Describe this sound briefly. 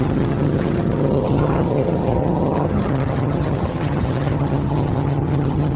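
Ford F-truck's engine revving hard under power while the truck slides through a corner with its rear tyres spinning and smoking.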